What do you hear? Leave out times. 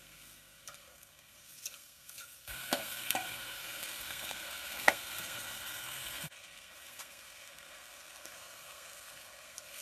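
Pork pieces sizzling as they fry in a metal pot, stirred with a spatula that scrapes and knocks against the pot in scattered clicks.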